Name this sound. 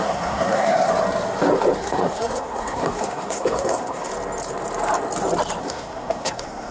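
patrol car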